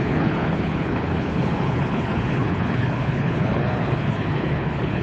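Steady city street traffic: motorbikes and cars running past in a continuous wash of engine and road noise.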